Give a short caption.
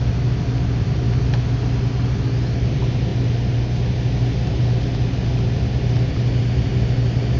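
Steady low background hum with no change in pitch, with a couple of faint ticks early on.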